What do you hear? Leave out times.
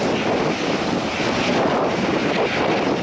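Steady roar of a Boeing 737-800's CFM56 jet engines running at low power while the aircraft holds on the runway before take-off, mixed with wind buffeting the microphone.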